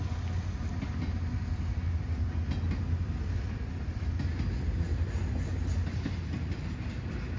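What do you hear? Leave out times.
Double-stack intermodal container train rolling past: a steady low rumble of the well cars with repeated clacks of wheels over rail joints.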